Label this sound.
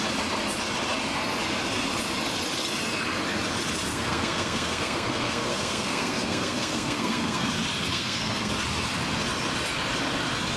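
freight train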